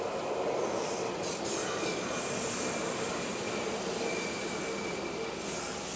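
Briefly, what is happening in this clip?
Kintetsu 8400 series electric train arriving and braking to a stop in heavy rain, with brake and wheel squeals as it slows.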